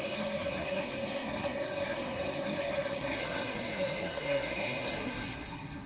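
3D printer running with a steady whine and fan hum that winds down slightly in pitch and fades about five seconds in.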